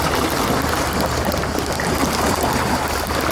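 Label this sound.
sea waves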